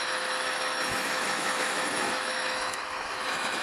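PM-1127 metal lathe running with the spindle turning steadily, giving a constant machine hum and whine.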